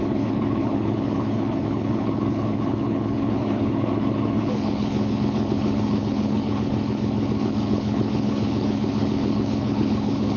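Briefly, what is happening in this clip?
Passenger cruise boat's engine running steadily, a low drone with several steady tones under a haze of water and wind noise, heard on board.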